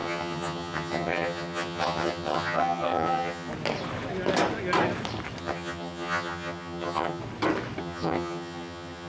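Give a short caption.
Players' shouted calls and chatter across a baseball field, with scattered sharp knocks and claps.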